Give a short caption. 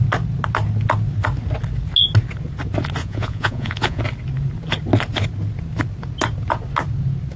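Slime being poked, pressed and squeezed by hand, giving many rapid, irregular sharp clicks and pops.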